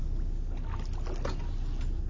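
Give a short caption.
Steady low rumble of a fishing boat's engine running.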